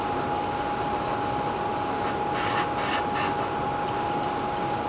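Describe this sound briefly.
Airbrush spraying paint: a steady hiss of compressed air with a constant single tone running under it.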